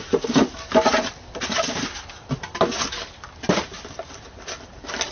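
Polystyrene foam packing blocks pulled out of a cardboard box around a trolley jack: an irregular run of scrapes, rustles and several sharp knocks as foam and cardboard are handled.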